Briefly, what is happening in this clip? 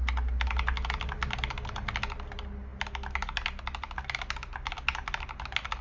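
Fast continuous typing on an Idobao ID80 mechanical keyboard fitted with Krytox 205g0-lubed Turquoise Tealio 65g linear switches and SA-profile ABS keycaps: a dense clatter of keystrokes with a few short pauses.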